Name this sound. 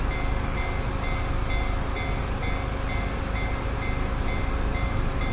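crossing bell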